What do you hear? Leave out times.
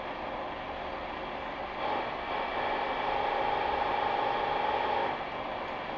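Milling machine with an angle head running, its drill boring a pilot hole into the forged steel end of a truck tie rod.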